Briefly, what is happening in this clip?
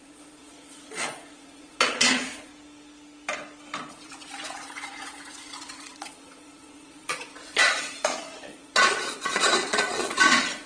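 Aluminium pressure cooker pots clanking and scraping on a gas stove.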